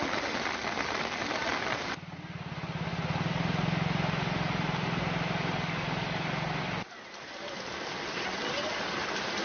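Field audio of rushing floodwater with faint voices in the background. About one and a half seconds in, the sound cuts to a steady low hum for some five seconds, then cuts back to the water noise.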